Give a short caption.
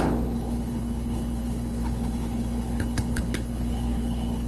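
A bottle being handled and squeezed over a steady low hum.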